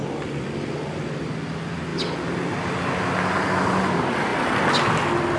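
Road traffic: a steady low engine hum that fades about four seconds in, while the sound of a passing vehicle swells over the second half. Short, high chirps sound about every three seconds.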